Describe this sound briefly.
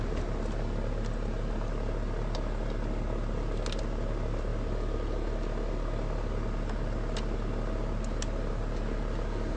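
Outdoor air-conditioning condensing unit running: a steady hum of compressor and fan with a strong low drone. Scattered light clicks of hand tools and gauge fittings against the unit.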